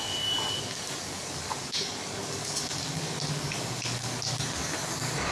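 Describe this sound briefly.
Curry leaves and cumin seeds sizzling in hot mustard oil: a steady hiss with scattered sharp pops and crackles.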